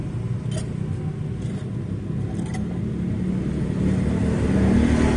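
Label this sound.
motorbike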